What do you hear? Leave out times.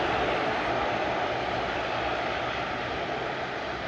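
Airbus A321-211 with CFM56 jet engines landing: the approach whine falls in pitch.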